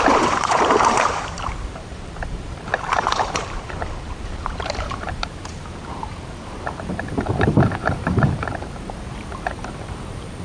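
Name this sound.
fish splashing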